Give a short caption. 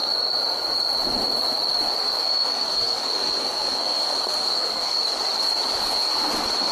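A chorus of night insects (crickets, cicadas or katydids) keeps up one steady, unbroken high-pitched trill.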